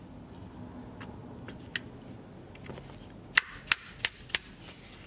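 Small hammer tapping steel roll pins into a Merkel RX Helix rifle's action to seat them flush. A few faint clicks come first, then six sharp metallic taps, about three a second, starting about three and a half seconds in.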